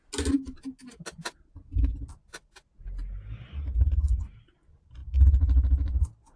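Irregular light clicks and ticks of a small screwdriver and screws as screws are driven into a MacBook Air's logic board. Low dull bumps of handling come about one and a half, two and a half and five seconds in.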